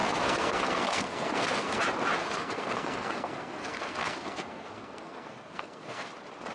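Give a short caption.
Strong night wind gusting against a tent, the fabric flapping and snapping in a run of sharp cracks over a rushing noise.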